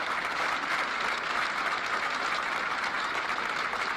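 A large crowd applauding, a dense, steady clapping that holds at a loud level.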